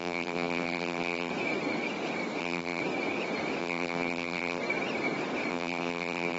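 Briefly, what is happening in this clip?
Daiwa Saltiga 4500H spinning reel being cranked steadily in a straight retrieve.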